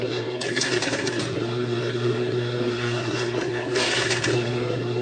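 Industrial sewing machine with a tape-binder attachment stitching binding tape onto swimsuit fabric in short bursts of rapid needle strokes, once about a second in and again around four seconds. Its motor hums steadily between the bursts.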